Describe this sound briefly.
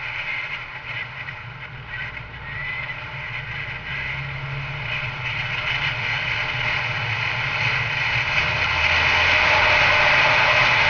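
Steady driving noise of a Mercedes-Benz C250 Coupe on the move: engine hum under road and wind noise, heard from on board the car.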